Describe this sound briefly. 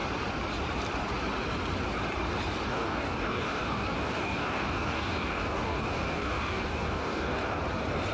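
Steady noise of a moving vehicle: an even rush with a low rumble underneath, slowly growing louder.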